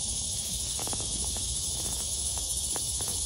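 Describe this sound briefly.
A steady, high-pitched chorus of insects.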